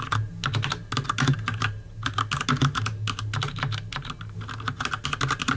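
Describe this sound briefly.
Steady fast typing on a Durgod Taurus K320 mechanical keyboard with Cherry MX Brown switches, set on a bare wooden desk.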